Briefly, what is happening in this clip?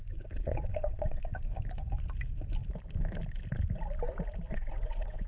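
Underwater sound through an action camera as a freediver swims around a coral head: muffled water rush and bubbling.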